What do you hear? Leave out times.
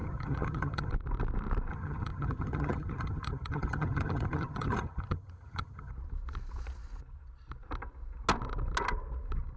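Wind buffeting the camera's microphone, with tyre rumble and frequent rattles and knocks from a mountain bike riding a rough dirt trail.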